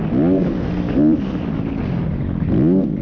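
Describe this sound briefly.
Dirt bike engine at racing speed, revving up and dropping off again and again as the throttle opens and closes, the pitch climbing through each gear and falling away in between.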